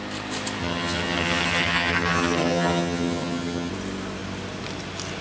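A motor vehicle passing by on the road: engine and tyre noise swell to a peak about two to three seconds in, then fade, the engine note dropping in pitch as it goes past.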